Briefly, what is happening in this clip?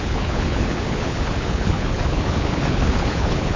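Steady, even hiss with no rhythm, breaks or distinct events.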